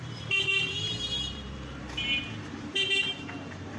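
A vehicle horn sounds three short honks over the steady low hum of street traffic; the first and last honks are the loudest.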